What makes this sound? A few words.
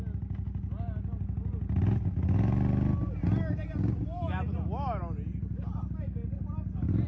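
ATV engine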